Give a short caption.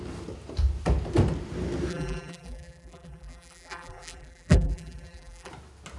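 A heavy wooden dresser being shoved and shifted into place: irregular scrapes, knocks and thumps of wood.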